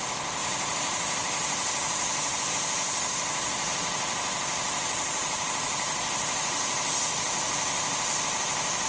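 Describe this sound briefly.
Siphon-feed compressed-air spray gun hissing steadily as it sprays a tinted mahogany finish coat, with an air compressor running.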